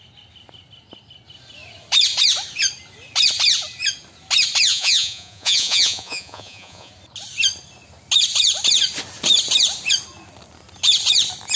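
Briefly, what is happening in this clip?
Rose-ringed (Indian ringneck) parakeets calling.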